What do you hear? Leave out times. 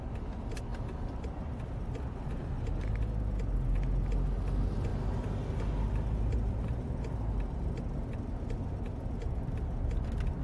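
Engine and road noise of a moving road vehicle, heard from inside.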